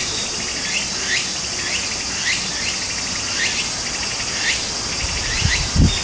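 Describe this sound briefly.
Cicadas droning steadily in chorus, with many short rising bird chirps scattered over them.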